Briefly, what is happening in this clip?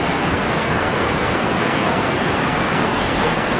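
Steady rush of whitewater on a river running at 1.8 m on the gauge, heard close up from a kayak.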